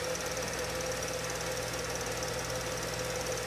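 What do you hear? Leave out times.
Steady mechanical running noise with a hiss, unchanging in level.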